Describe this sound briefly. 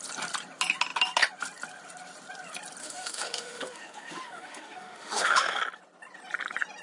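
Tap water running and splashing into a stainless steel sink while a large black nonstick pot is scrubbed and rinsed. The pot clinks and knocks against the sink many times along the way.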